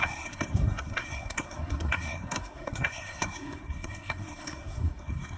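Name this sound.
floor jack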